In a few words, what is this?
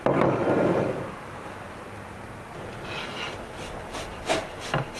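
file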